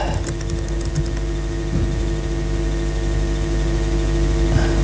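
A few faint laptop keyboard keystrokes over a steady electrical hum.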